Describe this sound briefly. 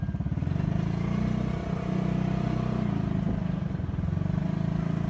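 Motorcycle engine running under way, its pulsing note rising and easing a little as the ride goes on.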